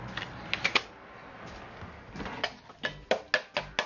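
Hammer blows on the end of a car's drive axle held upright on a workbench: sharp, evenly spaced strikes at about four a second, starting about two and a half seconds in. Before them come a few clicks of metal parts being handled.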